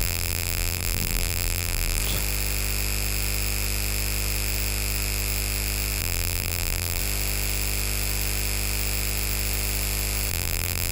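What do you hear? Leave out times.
Steady electrical hum and hiss made up of several fixed tones, with a few faint soft strokes of a marker drawing lines on a whiteboard.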